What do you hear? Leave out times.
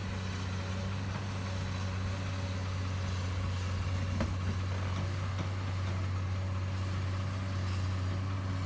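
Diesel engines of a Komatsu PC210 excavator and a farm tractor running steadily with a deep drone.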